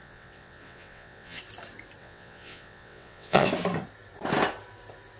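Pot-and-utensil clatter at a large pot of rice in boiling water: two short clattering bursts about a second apart past the middle, after a near-quiet stretch with a faint steady hum.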